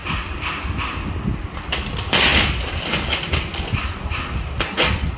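Metal bangles being handled, clinking against one another and a glass tabletop in scattered sharp knocks, the loudest about two and a half seconds in, over a low rumble.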